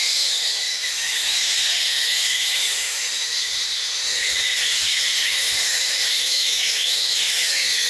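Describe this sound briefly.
A pressure washer's snow foam lance spraying pre-wash foam onto a car's bodywork: a steady, hissing spray with a slowly wavering tone as the jet sweeps across the panels.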